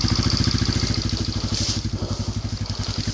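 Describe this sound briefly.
Single-cylinder enduro motorcycle engine idling.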